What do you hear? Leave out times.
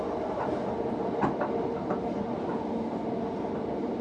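Electric passenger train running at speed, heard from inside the carriage.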